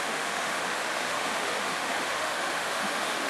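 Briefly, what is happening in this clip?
Steady rush of a shallow river running over a rocky bed.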